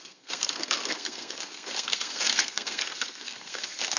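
Packing paper and shredded paper filler rustling and crinkling as a hand digs through a cardboard shipping box. It starts about half a second in.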